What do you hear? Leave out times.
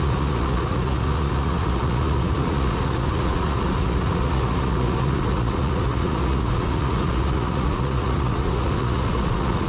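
Steady rush of air around the cockpit of a DG303 glider, which has no engine, on final approach to landing.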